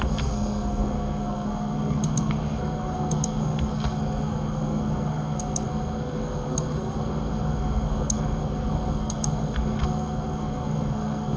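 Computer mouse and keyboard clicks, a dozen or so sharp clicks scattered irregularly, several in quick pairs, over a steady low hum.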